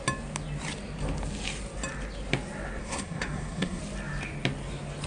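Hand kneading soft yeast dough in a bowl for donuts: irregular light knocks and clicks of hand and dough against the bowl, over soft handling noise.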